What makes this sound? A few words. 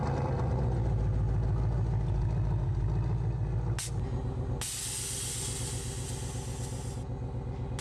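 car engine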